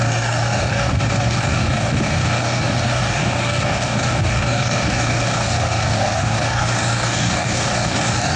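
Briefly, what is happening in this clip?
Deutz-Fahr 4050E 50 hp tractor's diesel engine running steadily under load while it drives a small round straw baler, with short mechanical knocks from the working machine.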